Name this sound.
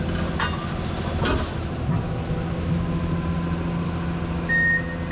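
excavator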